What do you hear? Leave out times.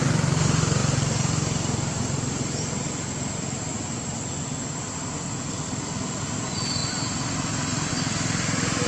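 Motor vehicles passing on a nearby road.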